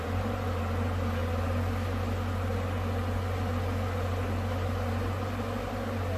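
Steady drone of a honeybee colony buzzing around its combs as they are smoked.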